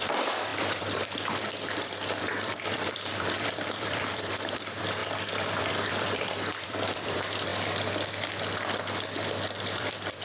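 Tomato sauce bubbling and spitting in a frying pan as it is stirred with a wooden spoon: many small pops and scrapes, over a steady low hum.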